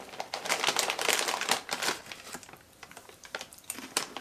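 Plastic snack bag of corn chips crinkling as hands dig in, with crisp crunching of the chips. The crackle is dense at first and thins to scattered clicks in the second half.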